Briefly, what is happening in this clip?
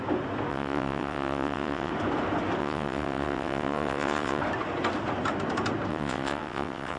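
Vintage electric tram heard from inside, pulling away and running along the track.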